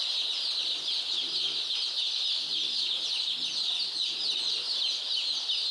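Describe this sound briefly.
A large crowd of baby chicks peeping all at once: a dense, continuous chorus of high, short, overlapping peeps. A faint low hum comes and goes underneath.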